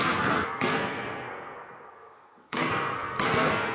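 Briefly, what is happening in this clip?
A basketball dribbled on a wooden gym floor.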